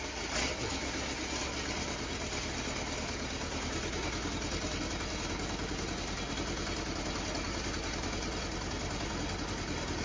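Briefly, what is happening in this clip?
John Deere 410E backhoe loader's diesel engine idling steadily.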